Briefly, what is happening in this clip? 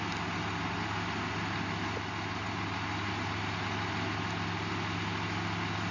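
Shantui DH17C2 bulldozer's diesel engine running.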